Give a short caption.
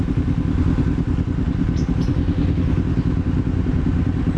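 250cc motorcycle engine running at a steady speed on the move.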